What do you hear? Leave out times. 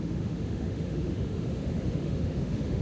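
Heavy ocean surf after a storm: waves breaking and washing up a sandy beach in a constant low rumble.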